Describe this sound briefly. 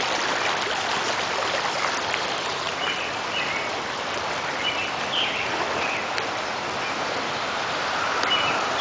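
Muddy floodwater rushing fast down a small creek swollen by a storm and spilling over its grassy banks.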